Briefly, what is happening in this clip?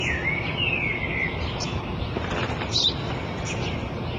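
Sparrow chirping faintly.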